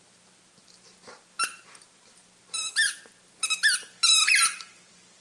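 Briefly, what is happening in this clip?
A dog's squeaky toy squeaked repeatedly as the dog bites and chews it, in short clusters of squeaks with pauses between.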